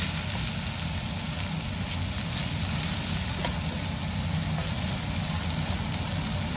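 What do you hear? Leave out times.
Chopped choy sum greens sizzling as they are stir-fried in a wok, with a steady hiss that swells a few times as the spatula turns them and a low hum underneath.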